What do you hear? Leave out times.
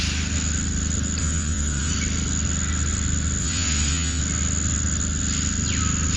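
Steady outdoor background noise: a constant low hum under an even hiss that swells softly a few times.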